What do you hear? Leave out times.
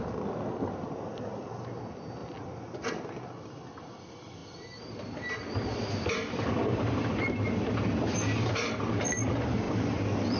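Narrow-gauge steam train running: a steady rumble and rattle of the running gear, with sharp clicks over the rail and a few brief high wheel squeals.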